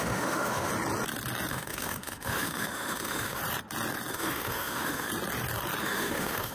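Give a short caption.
Old wooden-box hand-crank coffee mill grinding coffee beans.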